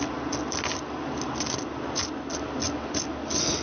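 Pennies clinking against one another as they are pushed around and sorted by hand on a cloth: a dozen or so sharp, irregular clicks of coin on coin.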